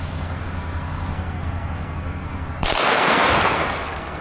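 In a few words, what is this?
firecracker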